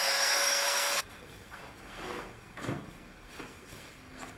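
Festool Domino joiner's motor running with a steady whine, stopping abruptly about a second in; after that only a few faint taps.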